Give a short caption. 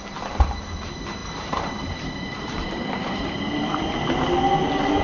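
Stockholm metro train pulling away from the platform.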